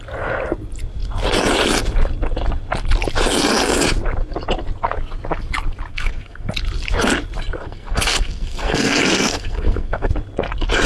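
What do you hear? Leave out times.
Close-miked eating: a person chewing and biting soft, saucy food.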